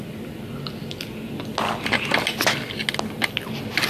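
Crisp crunching and clicking from a waffle bowl of ice cream handled close to the microphone: scattered sharp clicks, thickest near the end.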